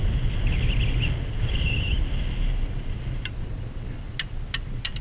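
Onboard ride on a four-seat chairlift: a steady low rumble of wind and chair travel, with a faint high squeaking for the first half and four sharp clicks close together near the end.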